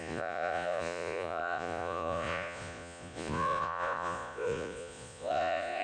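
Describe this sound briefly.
Taekwondo sparring: kicks thudding against padded chest protectors several times, each with a short, sharp shout from a fighter.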